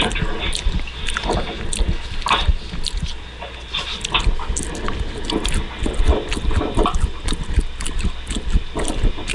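A person chewing food close to a headset microphone: irregular quick mouth clicks, several a second, with a brief lull about three and a half seconds in.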